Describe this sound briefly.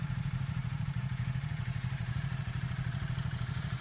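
Ducati Multistrada 1260 Pikes Peak's 1262 cc Testastretta DVT V-twin with its Termignoni exhaust, idling steadily at a constant pitch.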